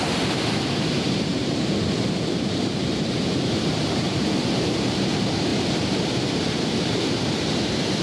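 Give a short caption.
Steady low rumble of wind buffeting the microphone, mixed with surf breaking on the beach.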